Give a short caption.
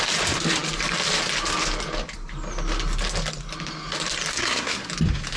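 Hand tool working the metal of a bike fork.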